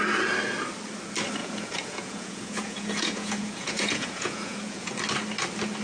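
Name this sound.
model railway wagons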